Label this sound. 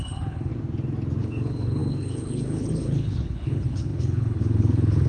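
motor vehicle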